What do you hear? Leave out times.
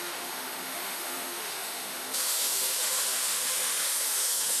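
High-pressure washer running steadily, its motor and pump humming under the hiss of the water jet. First a rotary surface cleaner runs over metal roof sheeting.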